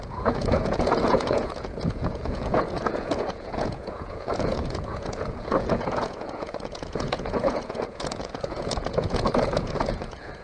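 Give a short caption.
Mountain bike descending a rough dirt downhill trail: tyres crunching over dirt and stones, the bike rattling with many sharp knocks over bumps, and a rumble of wind on the microphone that surges and fades.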